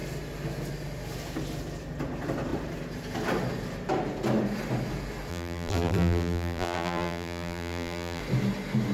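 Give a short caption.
Water running.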